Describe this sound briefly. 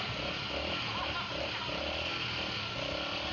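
ATV engine running steadily at a mud hole.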